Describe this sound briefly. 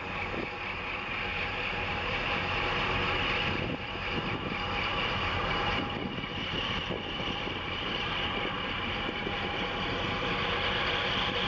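Container ship's engine and machinery running as the hull passes close by: a steady mechanical drone with several held tones, one of them rising slowly in pitch. It grows gradually louder.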